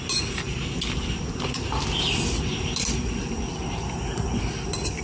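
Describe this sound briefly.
A metal spoon clinking and scraping lightly against a plate of rice while someone eats, several separate clinks spread through.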